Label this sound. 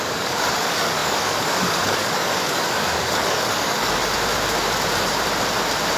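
background noise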